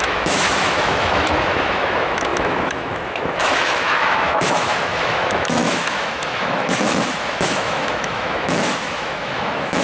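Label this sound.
fireworks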